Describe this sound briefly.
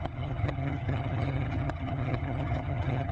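Steady rush of wind and road rumble picked up by a bicycle's seat-post-mounted GoPro Hero 2 while riding, loud, continuous and without breaks, with a constant low drone.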